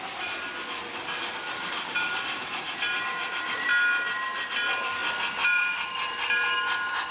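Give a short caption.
Model trains running on the layout.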